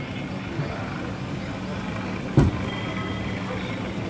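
Steady background hiss with a low, even hum, broken by one short knock about two and a half seconds in.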